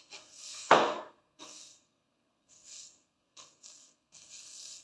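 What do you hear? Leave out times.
A run of short swishing rubs, like cloth or a hand wiping a surface during house cleaning.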